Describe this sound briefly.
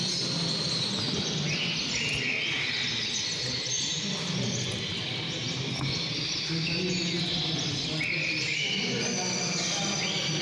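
European goldfinch singing: a long, continuous run of rapid twittering and chirping phrases.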